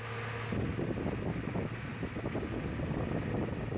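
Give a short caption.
Steady drone of offshore machinery, with wind buffeting the microphone.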